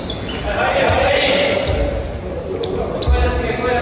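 A basketball bouncing a few times on a wooden gym floor, the loudest bounce a little over three seconds in, echoing in a large hall.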